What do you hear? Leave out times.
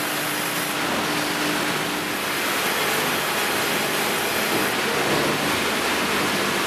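Sawmill machinery running with a steady hiss and hum of saws and conveyors.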